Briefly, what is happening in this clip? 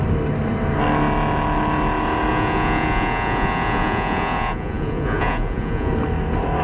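Porsche 944 Spec race car's four-cylinder engine running hard, rising in pitch as it pulls through the revs.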